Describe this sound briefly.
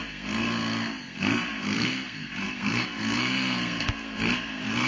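2016 Yamaha YZ450FX single-cylinder four-stroke engine on a tracked snow bike, revving up and down in quick throttle bursts as it is ridden through deep powder.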